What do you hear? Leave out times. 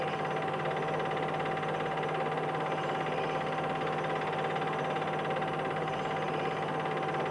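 Steady hiss with a constant low hum and a constant thin tone above it, unchanging throughout: noise on the soundtrack of an old silent home film rather than anything in the scene.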